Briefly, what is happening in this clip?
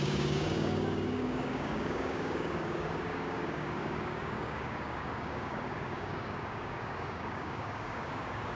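Street traffic: cars and a pickup truck driving past close by, a steady wash of engine and tyre noise.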